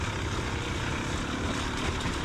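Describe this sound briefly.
Beta RR enduro motorcycle engine revving up and down over and over as it is ridden, the throttle opened and closed in quick rises and falls.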